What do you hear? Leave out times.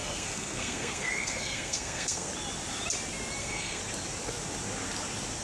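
Natural outdoor ambience: a steady high insect drone, with birds calling.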